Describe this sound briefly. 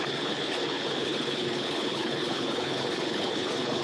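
Steady background drone with a constant high hiss, like distant engine noise, with no distinct events.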